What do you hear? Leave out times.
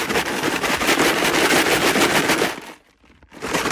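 Plastic jug filled with rocks being shaken hard.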